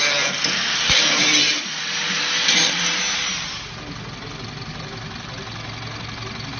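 Angle grinder cutting steel bodywork, a harsh hiss with several surges that fades out about three seconds in; then the Austin Ten's four-cylinder engine idling steadily.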